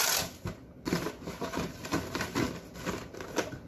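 Empty cardboard cartons being handled: a loud rustle right at the start, then a run of irregular crinkles and light knocks as they are gathered and set down.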